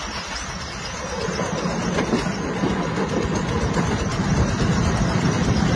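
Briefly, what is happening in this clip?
Train running along the track.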